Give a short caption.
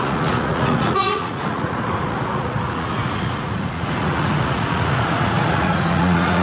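Roadside traffic.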